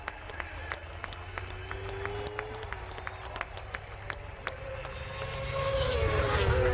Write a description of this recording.
moto2 race 2013 ... lavalier mics ...